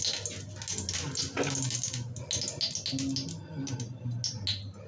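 A small pool of hot oil crackling and popping in a kadhai. The crackles come thick at first, then thin out into scattered single pops toward the end.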